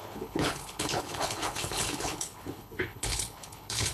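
Tea lights in thin aluminium cups being picked up, turned and set down against each other on a craft mat: scattered light clicks and clinks at irregular spacing.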